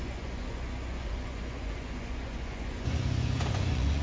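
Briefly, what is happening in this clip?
Forklift engine running steadily under lifting work, its level and tone jumping abruptly several times, with a couple of light metal clanks.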